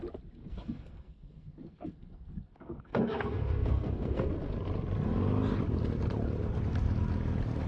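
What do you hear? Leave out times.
Scattered knocks and rattles of crab pots and gear being handled on a small boat, over the lapping of water.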